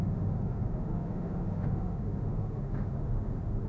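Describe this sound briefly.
Car engine and road noise from inside the cabin while driving, a steady low hum whose engine note drifts up and down with speed.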